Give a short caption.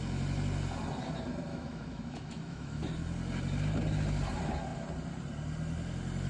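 Chevy Colorado's 2.8L Duramax diesel engine working under load as it tows a loaded car trailer up rocks.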